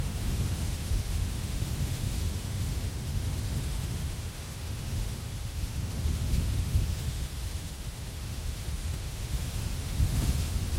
Tempelhof, Berlin, Deutschland - wind in oak tree
Berlin Tempelhof airfield, small oak tree in strong wind, dry leaves rattling
(SD702, DPA4060)